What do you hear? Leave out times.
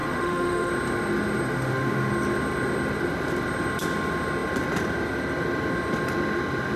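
Steady running noise of an HDPE pipe extrusion and coiling line, with several high steady whines over a lower machine hum.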